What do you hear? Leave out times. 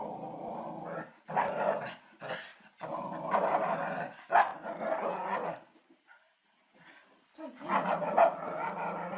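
A small terrier making long, drawn-out growling vocalizations with short pauses between them.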